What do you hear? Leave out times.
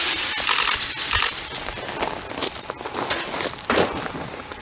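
Concrete shovelled down a metal chute into a foundation in two pours.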